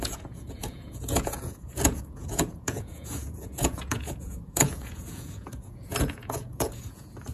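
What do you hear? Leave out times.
A pointed wooden stick scraping and rubbing grey residue off a circuit board, in irregular scratchy strokes with small clicks.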